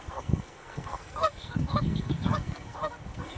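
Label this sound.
goose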